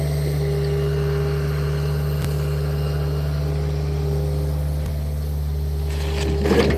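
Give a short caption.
John Deere compact excavator's diesel engine running steadily under working load, with a steady hydraulic whine over the engine hum as the boom swings and the bucket digs.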